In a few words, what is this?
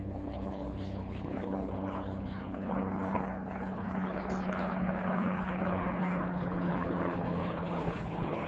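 aircraft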